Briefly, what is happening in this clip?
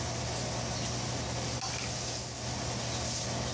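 Steady hum and hiss of commercial kitchen equipment, such as ventilation, with a few faint light taps of a spoon against a small saucepan.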